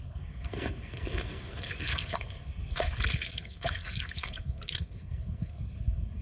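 Shallow canal water sloshing and trickling as a hand dips in and scoops water into a small bowl of fishing bait, with a few short splashes over a few seconds.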